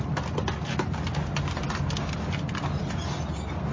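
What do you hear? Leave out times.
Industrial twin-shaft shredder tearing into a metal gas cylinder.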